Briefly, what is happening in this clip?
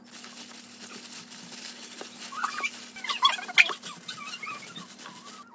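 Green onions being tossed with red chili seasoning by a hand in a plastic glove in a stainless-steel bowl.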